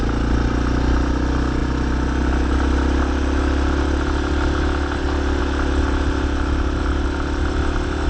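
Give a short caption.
Yamaha Serow 250's air-cooled single-cylinder four-stroke engine running steadily while the bike is under way, its note changing in steps a few times.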